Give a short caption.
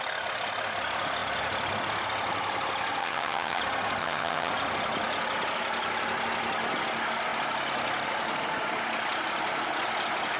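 Cummins 5.9-litre turbo-diesel in a Dodge Lil' Red Express drag truck with straight-up exhaust stacks, running steadily and loud.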